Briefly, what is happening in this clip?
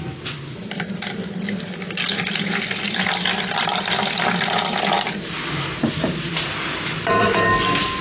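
DeLonghi microwave oven being set and started: its keypad gives a series of short, same-pitched beeps over the low hum of the oven running.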